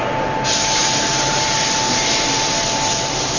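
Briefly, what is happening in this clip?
Loud steady hiss of blowing air over a faint steady whine.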